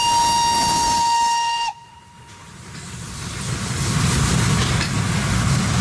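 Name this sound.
steam locomotive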